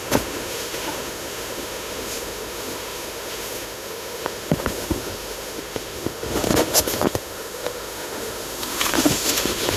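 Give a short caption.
Honeybees humming steadily around honeycomb that is being handled.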